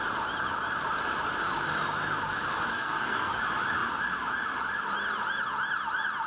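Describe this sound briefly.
Siren of a London Fire Brigade Mercedes Econic aerial ladder truck on yelp, sweeping rapidly up and down.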